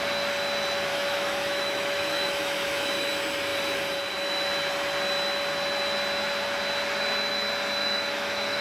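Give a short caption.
Vax Compact Power carpet washer running over carpet, very noisy: a steady whine over a loud rush of suction air. It grows a little quieter in steps as the machine is worked back and forth.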